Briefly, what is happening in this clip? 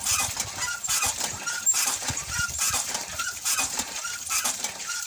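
Hand water pump being worked.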